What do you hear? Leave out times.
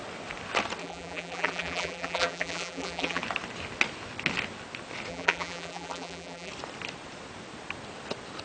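Origami paper units rustling and crinkling as they are handled and slotted together: scattered light crackles and ticks.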